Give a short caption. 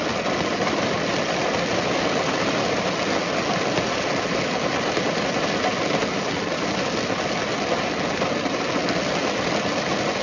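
Steady rainfall: an even hiss of many raindrops, unchanging throughout.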